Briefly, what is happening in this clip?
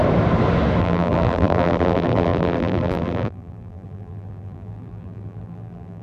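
A Boeing 737 airliner's twin jet engines running loud as it moves along the runway.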